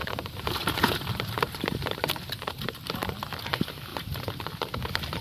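Live fish (climbing perch, gourami and small snakeheads) flapping and wriggling in a plastic bucket with a little water, making irregular quick wet slaps and taps.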